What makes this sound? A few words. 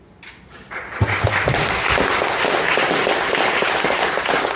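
applause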